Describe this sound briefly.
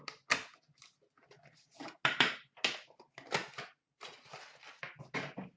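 A cardboard trading-card box being handled and opened by hand: irregular taps, scrapes and rustles of cardboard and packaging.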